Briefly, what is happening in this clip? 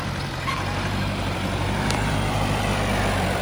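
Mahindra 475 DI tractor's four-cylinder diesel engine running steadily as it pulls a trolley loaded with earth.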